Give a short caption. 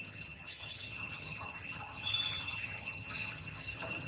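Steady high-pitched insect drone, like crickets or cicadas.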